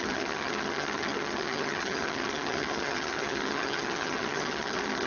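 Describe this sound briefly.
Film projector running, its mechanism making a steady, even clatter while old home-movie film is projected.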